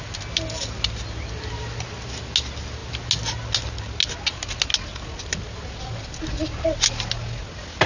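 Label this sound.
metal parts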